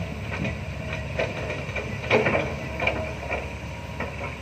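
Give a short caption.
Kobelco excavator loading logs onto a logging truck: its engine runs steadily under a string of sharp knocks and clunks as the logs are handled and set down.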